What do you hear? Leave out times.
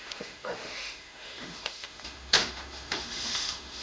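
Scattered small clicks and knocks in a small room.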